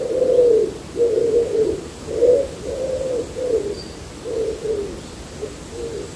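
Pigeon cooing: a run of low, rounded coos, one after another, growing fainter and dying away near the end.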